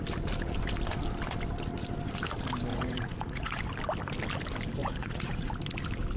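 Irregular small splashes and slaps of muddy water as stranded catfish flop and wriggle in a shallow puddle.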